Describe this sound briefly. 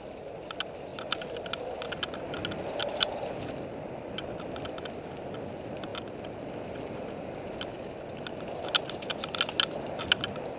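Mountain bike riding along a dirt bush trail: a steady rush of tyres rolling over dirt and leaf litter.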